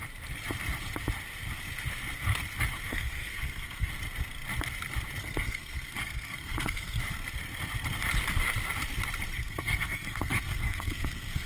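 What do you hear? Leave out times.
Mountain bike riding fast down a dirt forest trail: tyres rumbling over the ground.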